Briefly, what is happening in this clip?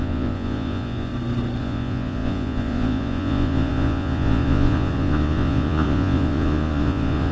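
ATV engine running at low trail speed.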